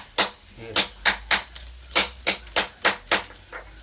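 A hand stone pounding a strip of carrizo (giant cane) against a stone anvil: a steady run of sharp knocks, about three a second. The strokes crush and flatten the cane so it can be worked for basket weaving.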